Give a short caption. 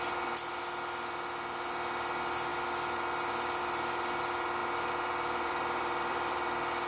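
29-gallon air compressor running steadily with a constant motor hum. Over it, a hiss of air from the LVLP spray gun.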